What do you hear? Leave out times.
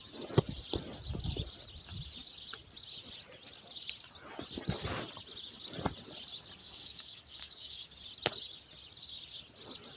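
Dry wormwood stems being handled, snapped and split with a knife: faint scattered crackles and rustles, a few louder clusters of snaps, over a steady faint high-pitched hiss.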